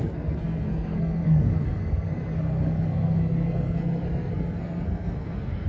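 Renfe Rodalies electric commuter train running past close by: a steady rumble of the wheels on the rails under a low electric motor hum.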